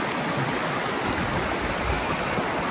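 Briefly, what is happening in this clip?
Shallow rocky mountain creek running over stones: a steady rush of water.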